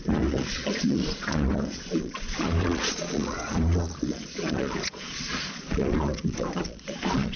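Water slapping and splashing against a small boat's hull in uneven surges, while a fish is played to the boat on a spinning rod.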